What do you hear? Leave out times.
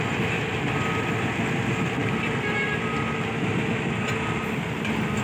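Steady mechanical din of cargo-loading machinery and vehicle engines running.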